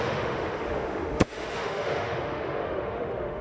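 Shotgun Fireworks Pig Lit stick rockets bursting overhead: two sharp bangs about two seconds apart, with a crackling hiss between them that slowly fades away.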